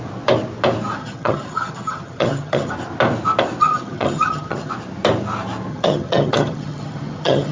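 Pen tapping and sliding on the glass of an interactive touchscreen board while writing, a string of sharp irregular clicks, about two to three a second.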